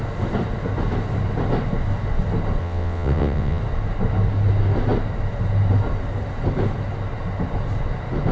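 JR East E235-1000 series electric train running between stations, heard from inside its double-deck green car: a steady low rumble of wheels on rail with a hum that swells about halfway through, and a few faint knocks.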